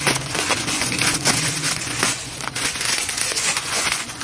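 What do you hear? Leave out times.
Clear plastic packaging and bubble wrap crinkling and tearing as small items are unwrapped by hand.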